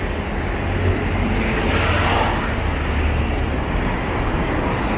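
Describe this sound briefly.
Road traffic on a city street: cars passing on the road alongside, rising and fading in several swells.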